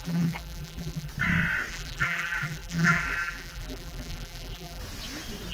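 A bird cawing: three harsh calls in a row, a little under a second apart, starting about one and a half seconds in.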